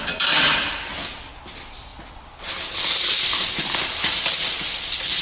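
Steel chain links clinking and rattling as chains are handled and hung over a metal bar, with a louder clatter about half a second in and scattered lighter clinks after.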